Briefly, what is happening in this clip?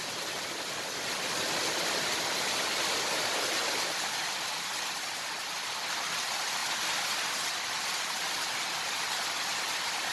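Heavy rain falling, with water pouring off a roof edge: a dense, steady hiss.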